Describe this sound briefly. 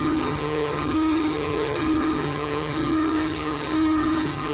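CNC router spindle running with an end mill cutting 6061 aluminum, boring out the centre of the part. It gives a steady whine over a rough hash.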